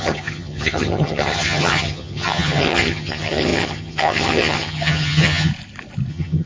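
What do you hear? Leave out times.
Feet wading through shallow, muddy floodwater: irregular splashes and sloshes.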